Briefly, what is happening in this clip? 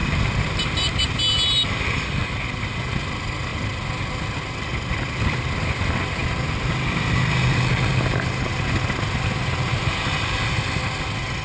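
Motorcycle engine running at highway cruising speed, with wind noise on the microphone.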